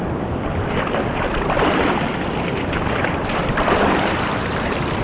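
River water rushing and splashing right at the microphone as a man moves about in the current, with two louder surges of splashing about one and a half and three and a half seconds in.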